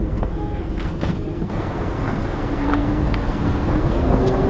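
Wind buffeting the microphone over a low engine drone. In the second half a tone joins in and climbs steadily in pitch.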